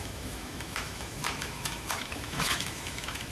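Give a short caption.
Fingertips pressing and tapping small glued cardstock pieces down onto a folded card, with paper handling: a handful of faint, irregular taps and clicks.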